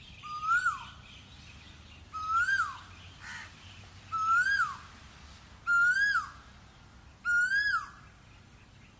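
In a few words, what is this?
Asian koel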